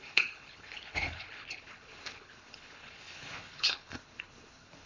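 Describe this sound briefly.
Close-miked mouth sounds of someone chewing fried chicken.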